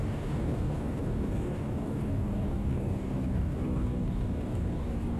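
Hero XPulse 200's single-cylinder engine running steadily at cruising speed, its loud exhaust note heard from the rider's seat.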